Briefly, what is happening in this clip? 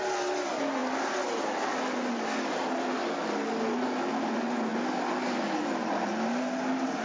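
Several 410 sprint car engines, big-block V8s, running at full race volume around a dirt oval, their pitch rising and falling over and over as drivers get on and off the throttle through the turns.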